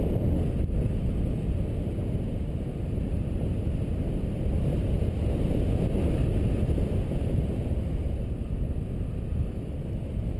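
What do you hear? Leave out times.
Wind rushing over the camera microphone in paraglider flight.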